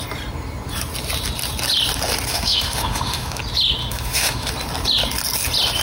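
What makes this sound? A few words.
bird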